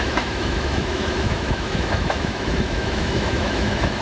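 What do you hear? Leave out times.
Passenger train carriage running at speed, heard through an open window: a steady rumble of wheels on the rails.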